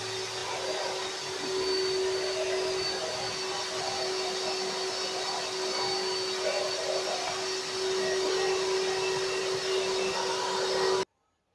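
Imarflex canister vacuum cleaner running steadily as its nozzle is pushed over a wooden floor, a rush of air with one constant mid-pitched tone. The sound cuts off suddenly near the end.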